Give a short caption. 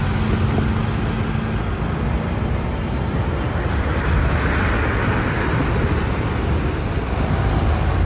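Road traffic driving past, a steady rumble of engines and tyres.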